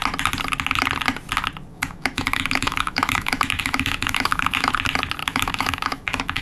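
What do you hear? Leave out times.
Fast typing, about 150 words a minute, on a Key65 65% mechanical keyboard with lubed and filmed Tealios V2 67g linear switches on a titanium plate.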